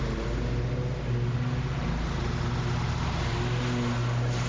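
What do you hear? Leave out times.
Lawn mower engine running steadily at an even pitch.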